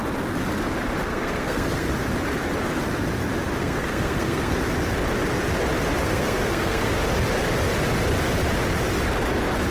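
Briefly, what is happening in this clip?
Loud rush of airflow over a radio-controlled model airplane's onboard camera microphone in flight. It is an even noise with no clear motor pitch, swelling and easing as the plane manoeuvres.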